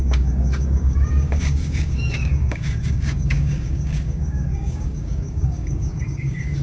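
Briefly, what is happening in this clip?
Calico mother cat purring in a low, steady rumble while her newborn kittens nurse against her.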